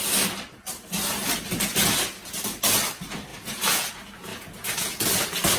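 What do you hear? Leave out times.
Paper and cardboard rustling and scraping in quick, irregular bursts as a gift box is torn open by hand.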